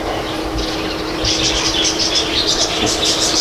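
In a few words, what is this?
songbird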